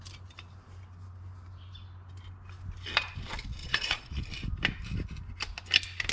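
Metal clicks and clinks of pliers working on steel drum brake shoes and their spring hardware, with scattered knocks that get busier in the second half, over a low steady hum.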